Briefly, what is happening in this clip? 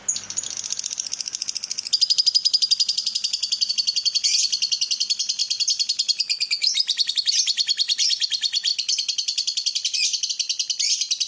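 Lovebird singing its long 'ngekek' chatter.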